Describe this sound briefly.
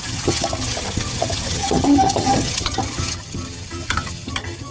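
Julienned carrots, chillies and shallots stir-frying in hot oil in a wok, sizzling, with a metal spatula scraping and clacking against the pan.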